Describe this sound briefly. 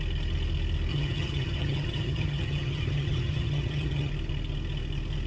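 A 2011 Cadillac CTS-V's supercharged 6.2-litre V8, fitted with headers and exhaust cutouts, idling steadily.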